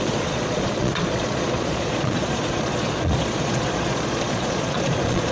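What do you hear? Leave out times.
A spoon stirring French beans, potato and brinjal in a cooking pot, over a steady sizzle from the cooking vegetables. The spoon knocks against the pot now and then.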